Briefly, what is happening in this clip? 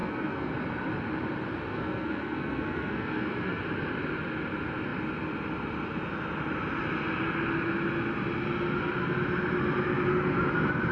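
Boeing 767-300ER's twin turbofan engines spooling up for takeoff.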